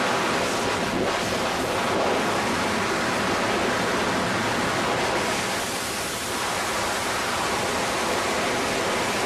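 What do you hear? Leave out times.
Loud, steady rush of freefall wind blasting across the camera flyer's microphone.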